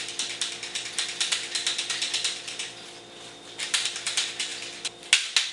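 Rapid mechanical clicking, like a ratchet, at about ten clicks a second: one run for about three seconds, a short lull, a second run, then a few sharper single clicks near the end.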